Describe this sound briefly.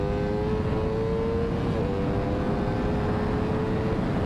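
Aprilia RSV4 RR's V4 engine under hard acceleration.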